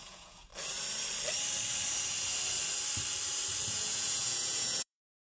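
Makita cordless drill boring a pilot hole with a twist bit into a wooden three-layer board. It runs steadily and loudly for about four seconds and then cuts off suddenly.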